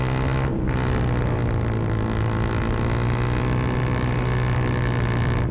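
Yamaha FZ motorcycle's single-cylinder engine running loud through an aftermarket Akrapovic exhaust while riding at steady throttle, a deep, even drone. The note briefly drops away twice, about a second in and near the end.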